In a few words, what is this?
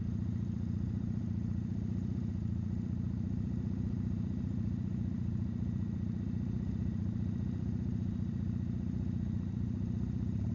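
motorcycle engine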